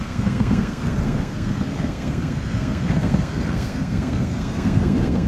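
Dog sled gliding over snow: a steady rumble from the runners, mixed with wind buffeting the microphone.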